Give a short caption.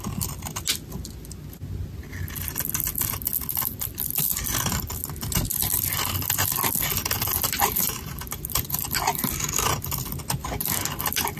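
Snap-off utility knife blade carving a crumbly charcoal bar soap: irregular scraping, crunching and crackling as chunks break away. A few sharper clicks stand out.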